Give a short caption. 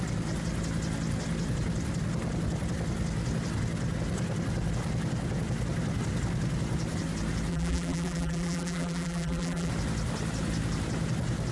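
Bell UH-1 Huey helicopter in flight, heard from inside the cabin: its turboshaft engine and two-bladed rotor running at a loud, steady level, with a low steady drone.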